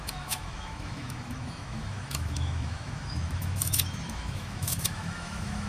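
Hand pruning shears snipping and trimming a green sweetsop branch: a string of short, sharp clicks at irregular intervals, roughly a second apart, over a steady low rumble.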